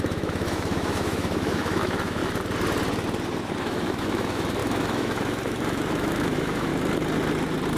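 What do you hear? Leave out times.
Small engine of a tracked snow machine running steadily under load while it tows sleds across lake ice.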